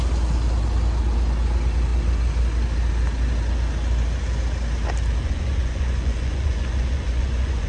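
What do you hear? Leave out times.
Steady road traffic noise, with a constant low rumble and no alarm sounding.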